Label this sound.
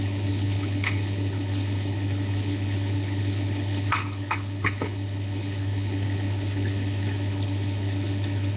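frying pan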